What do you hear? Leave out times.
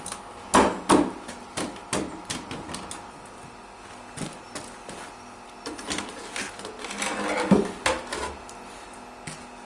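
Clattering and knocking as the wooden dibber drum with its metal spikes is rolled and shifted on a concrete floor.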